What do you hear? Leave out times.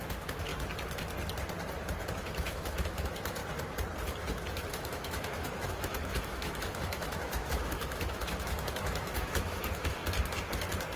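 O gauge three-rail model freight train rolling past, a long string of hopper cars with their wheels clicking rapidly over the rail joints above a steady low rumble.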